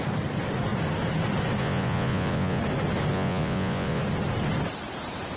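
Heavy storm surf breaking and churning over rocks, a loud, dense, continuous rush of water. About four and a half seconds in it cuts suddenly to a quieter, steadier rush of the distant stormy sea.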